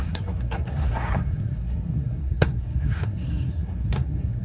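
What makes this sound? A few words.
stickers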